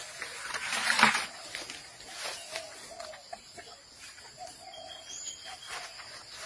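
Asian elephant tearing and chewing leafy branches: rustling, crackling foliage with a loud crunch about a second in and a smaller one a second later.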